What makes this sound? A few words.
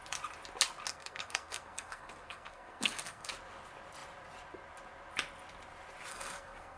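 plastic packet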